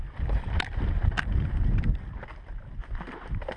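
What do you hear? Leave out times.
Mountain bike rolling fast down a dirt and stony singletrack: a steady low rumble of tyres and wind buffeting the camera microphone, rising and falling with speed.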